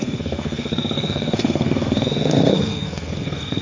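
A motorcycle engine passing by, growing louder to a peak about two and a half seconds in and then fading. Insects chirp in repeated phrases over a steady high insect whine.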